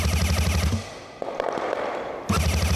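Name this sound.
gun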